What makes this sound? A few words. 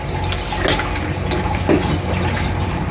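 wok stirring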